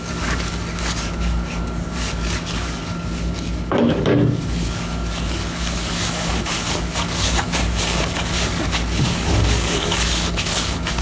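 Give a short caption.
Cotton twill fabric rubbing and rustling in the hands as a sewn strip is turned right side out.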